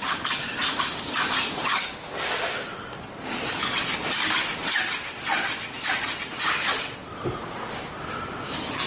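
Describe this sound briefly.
A steel knife blade scraping back and forth across an oiled sharpening stone under light pressure, in four runs of quick strokes with short pauses between as the blade is turned from side to side.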